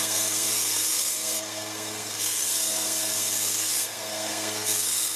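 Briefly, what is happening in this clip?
Small belt sander running steadily.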